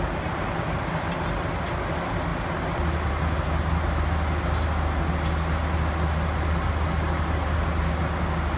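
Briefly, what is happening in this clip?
Steady in-flight cabin noise of a Boeing 737-800.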